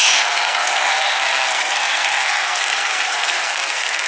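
Audience applauding, a little louder at first and then steady.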